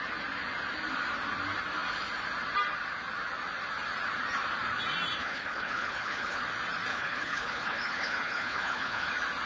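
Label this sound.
street traffic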